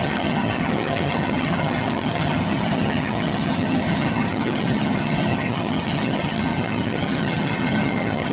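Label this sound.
train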